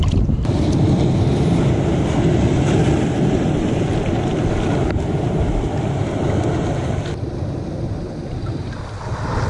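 Steady wind noise buffeting the microphone over the wash of surf on the rocky shore, mostly deep and rough, easing off briefly near the end.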